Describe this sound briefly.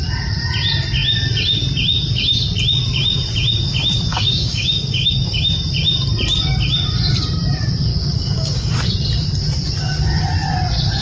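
Outdoor animal ambience: a steady high insect drone over a low rumble.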